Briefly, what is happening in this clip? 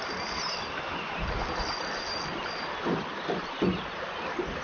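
Steady hiss of rain and flowing river water around a drift boat, with a few soft knocks and a faint high thin tone that comes and goes.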